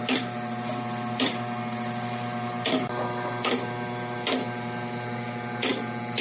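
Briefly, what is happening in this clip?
Pneumatic brad nailer firing nails into a wooden tabletop: about a dozen sharp shots at uneven intervals.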